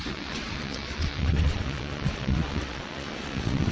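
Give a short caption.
Wind buffeting the microphone in irregular low gusts.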